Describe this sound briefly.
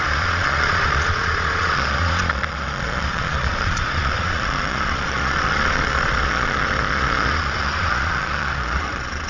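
Racing kart engine running hard through a lap, heard close up from the kart itself.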